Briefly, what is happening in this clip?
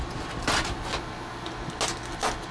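Packing tape being cut and pulled off foam packing blocks: an irregular series of short, sharp crackles and clicks.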